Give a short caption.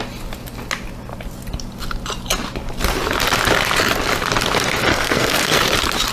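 Ruffles ridged potato chips bitten and crunched close to the microphone.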